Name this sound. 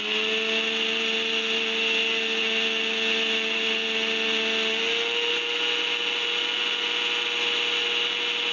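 mixer grinder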